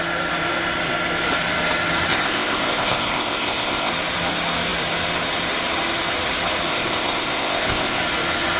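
Steady whirring hum as a filament spool spins freely on a ball-bearing spool holder, running on evenly without slowing.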